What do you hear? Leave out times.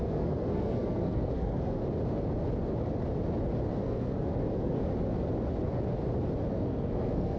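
Motorcycle cruising at steady highway speed: heavy wind rush over the microphone with the engine's steady drone underneath, unchanging throughout.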